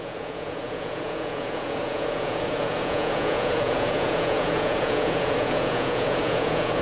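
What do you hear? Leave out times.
Gravity-feed automotive spray gun hissing as it lays base coat.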